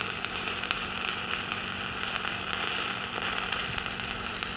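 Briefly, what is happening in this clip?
Stick (SMAW) welding arc crackling steadily as a weave fill bead is run vertically up a bevelled test plate, with a steady low hum beneath it.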